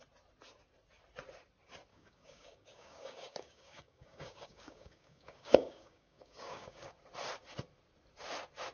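Hands handling things at close range: scattered short rustles and light taps, with one sharper knock about five and a half seconds in.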